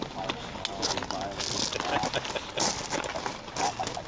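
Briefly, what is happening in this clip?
A tan combat boot being laced up by hand: irregular rustles and sharp clicks as the laces are pulled through the eyelets and drawn tight.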